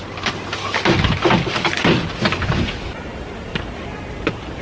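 Things being packed into a hard plastic roof-top cargo box: a series of sharp knocks and thumps, the loudest about one and two seconds in, then a few lighter clicks.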